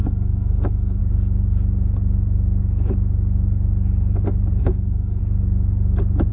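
Clicks and clunks of a Honda Civic Si's six-speed manual gear shifter being worked through the gears, about ten at uneven intervals, over the steady hum of the engine idling.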